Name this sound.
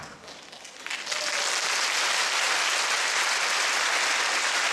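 audience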